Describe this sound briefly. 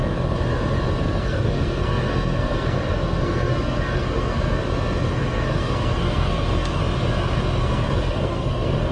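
A 4-ton air-conditioning condenser running steadily: fan and compressor giving a constant rushing noise over a low hum.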